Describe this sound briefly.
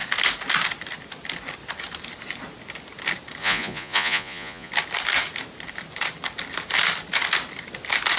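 GAN 356 XS magnetic speed cube being turned fast during a speed solve: bursts of rapid plastic clicking and clacking, with short pauses between bursts.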